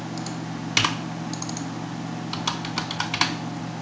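Computer keyboard keys being typed: a single sharper keystroke about a second in, then a quick run of five or six keystrokes near the end, over a steady low hum.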